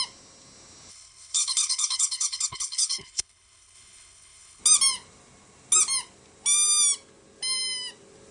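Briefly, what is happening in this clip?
Rubber squeaky toy squeaked in bursts as a Rhodesian Ridgeback chews on it: more than a dozen short bouts, some a fast run of quick squeaks, others single squeals that bend up and down in pitch.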